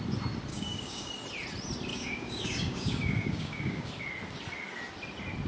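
A bird calling: a string of short whistled notes, each falling slightly in pitch, about two a second, with a few higher sweeping notes just before them, over steady outdoor background noise.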